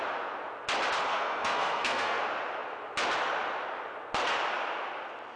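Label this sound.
gunshot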